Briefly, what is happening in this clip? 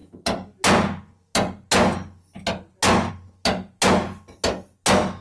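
A hammer strikes a steel bar held against the inside of a classic Lancia Sports Coupe's rear panel, knocking a dent outward.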